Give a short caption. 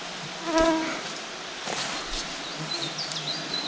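Flying insects buzzing, faint and steady.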